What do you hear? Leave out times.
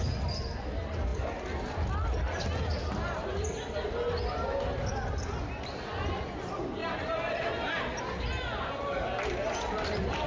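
Basketball bouncing on a hardwood gym floor during play, with spectators' voices and shouts around it in a large gym.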